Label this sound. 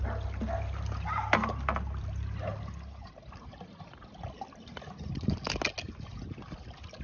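water splashing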